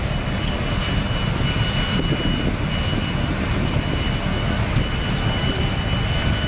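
Steady loud low rumble with a thin high tone held throughout, the background noise on a ship's deck, with a few faint clicks.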